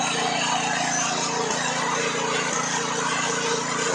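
Small engine driving a water-well drilling rig, running steadily at an even speed.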